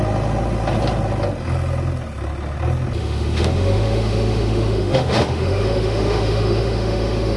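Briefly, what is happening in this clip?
JCB 3DX backhoe loader's diesel engine running under load, rising and falling in pitch as the machine shoves and lifts a large uprooted dry tree. There are a few sharp knocks along the way.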